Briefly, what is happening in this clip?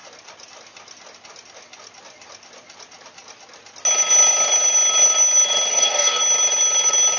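1906 Western Clock Company pin-lever alarm clock ticking faintly.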